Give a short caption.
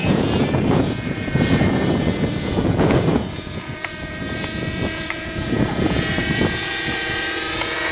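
Nitro glow-engined radio-controlled helicopter flying aerobatics, its engine and rotor whine gliding up and down in pitch as the manoeuvres load the rotor. Repeated rushing swells come from the Thunder Tiger 600mm flybarless main blades.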